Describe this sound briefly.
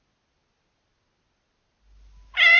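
A cat meowing.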